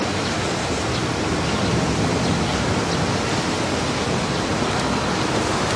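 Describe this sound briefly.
Strong wind blowing across the microphone outdoors: a steady rushing noise with no break.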